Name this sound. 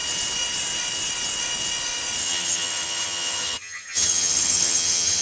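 band saw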